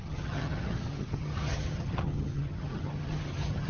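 Wind buffeting the microphone: a loud, uneven low rumble with hiss above it.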